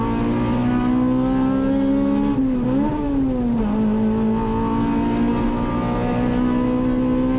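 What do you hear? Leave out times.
Rally car engine heard from inside the cockpit, running hard along the stage.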